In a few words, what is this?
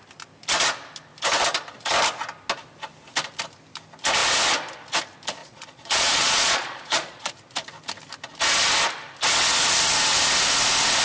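drill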